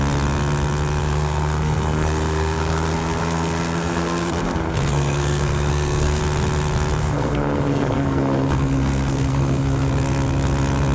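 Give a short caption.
KTM Duke 390's single-cylinder engine running loud through a Remus S-Flow slip-on exhaust with its silencer insert removed, under way on the road. The pitch climbs and drops with the throttle and gear changes.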